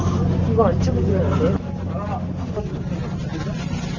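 A steady low hum, a little quieter after the first two seconds, with faint voices over it early on.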